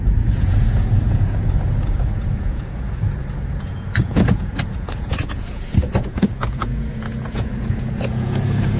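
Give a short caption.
Steady low rumble inside a slow-moving car's cabin.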